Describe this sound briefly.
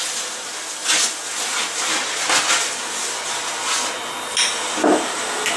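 Lemon sauce bubbling at a boil in a stainless steel saucepan, a steady hiss, with a few sharp knocks of a utensil against the pan as it is stirred.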